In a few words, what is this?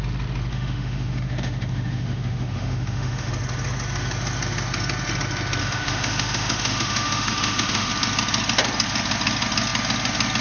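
truck engine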